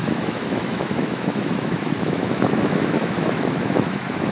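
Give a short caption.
Small surf waves breaking and washing through the shallows.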